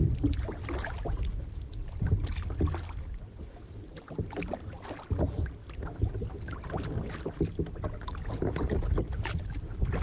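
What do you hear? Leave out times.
Kayak paddle dipping and splashing in lake water, with wind rumbling on the microphone.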